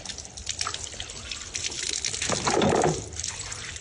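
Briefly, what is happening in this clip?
Water sloshing, splashing and running as a plastic air-filter housing and its mesh grille are scrubbed and rinsed in a tub of soapy water.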